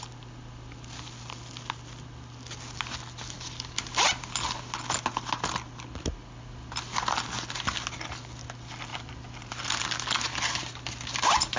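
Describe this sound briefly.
A Cordura nylon map pouch being handled: a zipper pulled, the fabric and its clear waterproof map sleeve rustling and crinkling, with scattered sharp clicks and taps. A faint steady low hum lies underneath.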